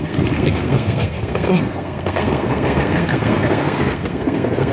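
Footsteps and a steady rumbling handling and wind noise on a phone microphone as a person walks along a concrete path.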